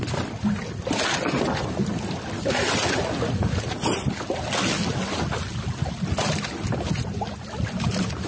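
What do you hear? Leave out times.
Wind buffeting the microphone and sea water slapping against a small fishing boat in rough waves.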